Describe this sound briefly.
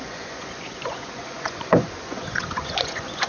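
Kayak paddling on calm water.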